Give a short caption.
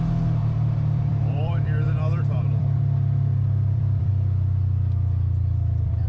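Polaris General XP 1000's twin-cylinder engine running steadily as the side-by-side drives along, heard from the cab.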